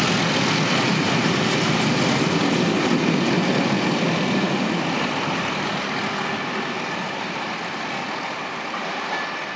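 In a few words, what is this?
diesel locomotive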